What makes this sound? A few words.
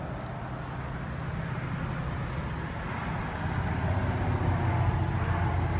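motor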